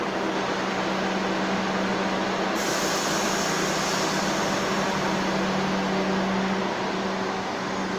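R62A subway train standing at the platform with its doors closed, giving a steady hum with a low drone. About two and a half seconds in, a high hiss suddenly joins. Near the end the train starts to move off.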